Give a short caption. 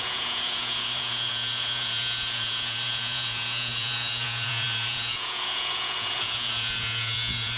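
Milwaukee angle grinder with a cutoff wheel running under load, cutting into a metal hose fitting clamped in a vise. The grinding is steady.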